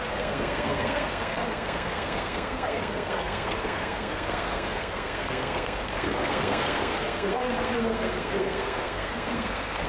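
Indoor pool ambience: a steady echoing wash of swimmers splashing through the water, with a louder stretch of splashing about five and a half seconds in. Faint voices echo in the hall near the end.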